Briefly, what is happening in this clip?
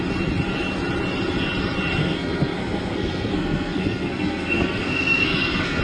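Jet aircraft engine sound: a steady whine with a high tone over a broad, even rumble.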